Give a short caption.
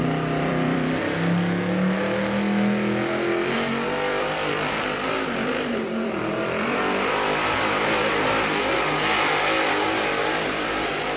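1979 Ford F350's 460 big-block V8 running at full throttle while pulling a truck-pull sled.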